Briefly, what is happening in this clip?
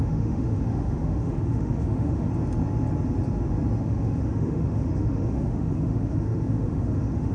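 Steady cabin noise of a Boeing 737 MAX 9 in descent, heard inside the cabin at a window seat over the wing: a low rumble of airflow and its CFM LEAP-1B engines, with a faint high whine on top.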